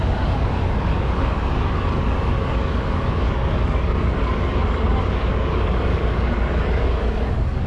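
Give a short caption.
City street sound of traffic rumbling past, with a bus and people talking nearby.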